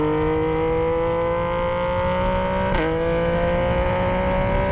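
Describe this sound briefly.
Yamaha Tracer 900's three-cylinder engine, exhaust run with only the pipe and no silencer, under hard acceleration. Its pitch climbs steadily in each gear and drops sharply at three quick upshifts.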